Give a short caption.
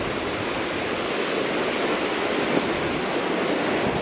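Ocean surf washing onto a beach, swelling louder and easing off as waves come in, with wind buffeting the microphone.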